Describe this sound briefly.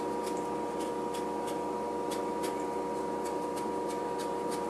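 Freshly sharpened Murray Carter custom yanagiba of Hitachi White #1 steel shaving a continuous paper-thin sheet off a daikon radish (katsuramuki): a faint crisp scratching made up of many small ticks, over a steady hum.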